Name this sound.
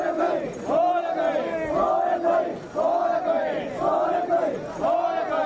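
chanting crowd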